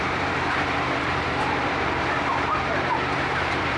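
A large vehicle's engine idling in a steady low hum under broad street noise, with a few faint short high-pitched chirps over it.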